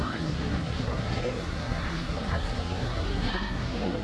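Street traffic: a steady low engine hum from scooters and cars on the road, with indistinct voices of people talking over it.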